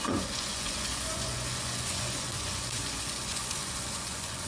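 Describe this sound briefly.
Chopped onions sizzling in hot mustard oil in a non-stick frying pan, a steady hiss as they begin to brown.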